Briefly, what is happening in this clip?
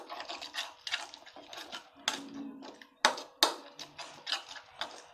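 A stainless steel spoon stirring curd into a thick spice paste in a bowl: irregular scrapes and clinks of the spoon against the bowl's sides.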